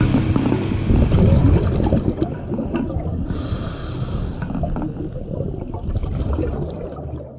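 Scuba diver's breathing heard through an underwater camera: bubbles crackling and gurgling, with one regulator hiss lasting about a second near the middle. It all fades out near the end.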